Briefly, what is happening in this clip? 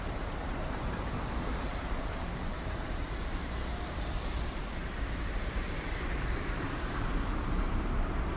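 Road traffic: cars passing on a street over a steady low rumble.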